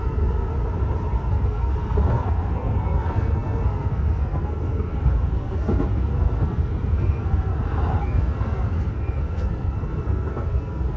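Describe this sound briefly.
Kintetsu electric train running along the track, heard from inside the front car: a steady low rumble of wheels and motors with a constant haze of running noise over it.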